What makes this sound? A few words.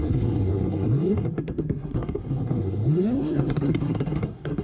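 car engine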